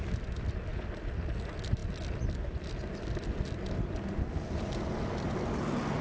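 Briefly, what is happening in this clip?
Wind buffeting the microphone of a camera travelling along a road, with rumble and rattling from the ride.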